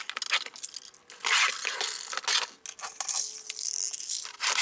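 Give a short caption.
Lipstick tubes and clear acrylic organizer trays clicking, clattering and scraping as they are lifted out and set back into a makeup drawer, in an irregular run of small knocks.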